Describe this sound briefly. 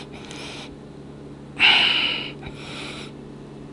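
A man's forceful, loud exhalations under effort during a set of machine shoulder presses.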